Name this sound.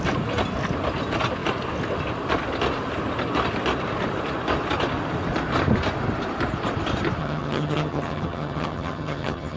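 steam train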